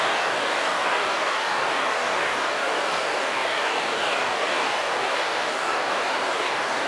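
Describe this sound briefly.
Steady woodland ambience: an even, unbroken hiss.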